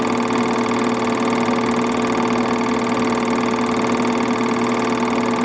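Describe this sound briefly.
Film projector running: a steady mechanical whir and rattle over a constant hum, unchanged throughout.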